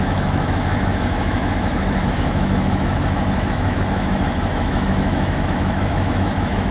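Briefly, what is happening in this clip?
Diesel engine of an antique Northwest cable-operated power shovel running steadily as the machine works its dipper.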